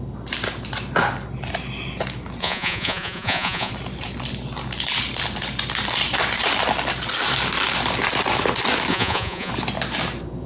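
Foil Pokémon booster pack wrapper crinkling and tearing as it is opened by hand: a run of sharp crackles that gets busier and louder in the second half, then stops.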